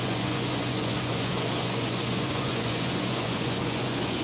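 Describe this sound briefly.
Steady hiss and rush of water circulating through saltwater aquarium holding tanks, with a steady low hum underneath.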